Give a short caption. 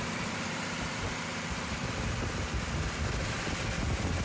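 John Deere 466 six-cylinder diesel engine running steadily.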